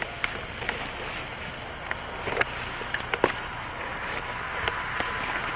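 Steady hiss with scattered crackles and snaps of dry grass and twigs as people walk through brush.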